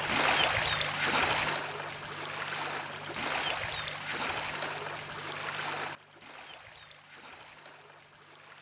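Rushing noise like running water that swells and eases, with a few short high chirps and a steady low hum underneath. It drops sharply in level about five and a half seconds in.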